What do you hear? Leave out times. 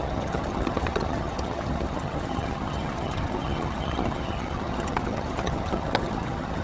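Steady rain, heard from inside a wooden play tunnel, with many individual drops tapping sharply against the wood and wood chips.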